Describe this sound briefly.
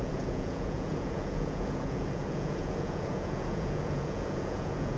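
Jeep engine and tyres driving over a sandy dirt track.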